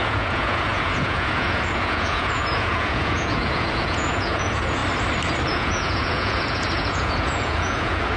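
Jet aircraft engines at a distance: a steady, even rushing rumble that neither rises nor fades.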